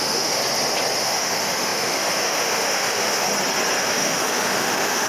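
Steady distant outdoor background: an even wash of far-off noise with a steady high insect buzz over it, growing slightly louder near the end.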